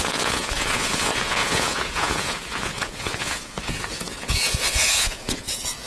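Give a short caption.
Dyed gym chalk blocks crushed and crumbled by hand: a steady run of dry crunching and crackling, with louder cracks here and there as chunks break apart.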